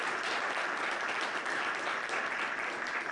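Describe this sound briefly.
Audience applauding.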